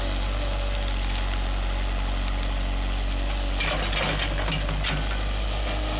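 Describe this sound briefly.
JCB Sitemaster backhoe loader's diesel engine running steadily as a constant low hum.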